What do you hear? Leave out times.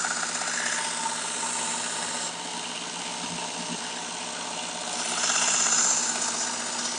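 Work Sharp Ken Onion Edition knife sharpener with its Blade Grinding Attachment running steadily at raised speed on a medium-grit belt. A steel chef knife blade is drawn across the belt in three passes, each adding a grinding hiss.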